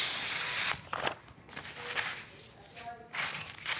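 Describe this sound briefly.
Scissors cutting through a kraft-paper sewing pattern in several bursts of snipping, with the stiff paper rustling as the sheet is lifted and turned.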